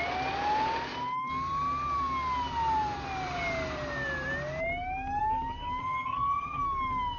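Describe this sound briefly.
Fire engine siren sounding a slow wail.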